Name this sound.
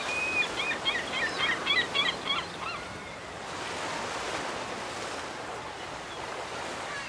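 ocean waves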